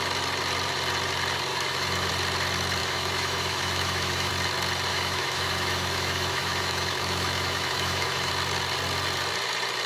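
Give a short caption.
Benchtop milling machine running, its spindle motor humming steadily while an end mill cuts the mounting boss of a cast boiler feed pump body.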